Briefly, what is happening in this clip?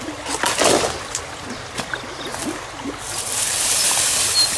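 Water trickling and splashing, with scattered sharp knocks and clicks.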